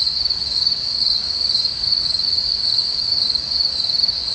Crickets in a field, summer night. Recorded with H2N, no editing.